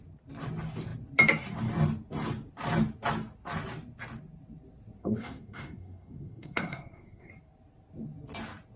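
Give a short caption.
Table knife scraping butter across thick toast.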